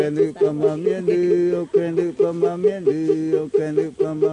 Brillo Nuevo, Pevas, Loreto, Peru: Bora fishing good spell
A Bora good spell during fishing with barbasco poison: Bora singing, turtle shell percussion, and pan flute